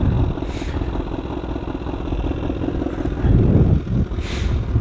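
Honda CBR1000RR's inline-four engine idling through its Toce aftermarket exhaust, a steady low rumble that grows louder for a moment about three and a half seconds in.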